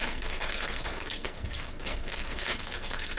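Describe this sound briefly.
Foil trading-card pack wrappers crinkling and crackling as gloved hands open the packs and handle the cards.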